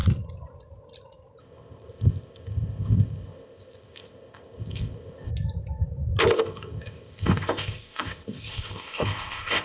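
Wet fishing net being hauled by hand over the side of a small outrigger canoe: water dripping and splashing off the net, the mesh slapping and rustling into the hull, with irregular knocks and one sharp knock and splash about two-thirds of the way through. A faint steady hum runs underneath.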